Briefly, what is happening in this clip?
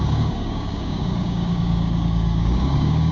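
Truck engine revving up and dropping back again and again as the rig truck, bogged down in soft sand, tries to drive out.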